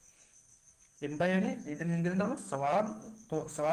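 A steady, high-pitched pulsing trill of insects such as crickets runs throughout, with a man speaking from about a second in until shortly before the end.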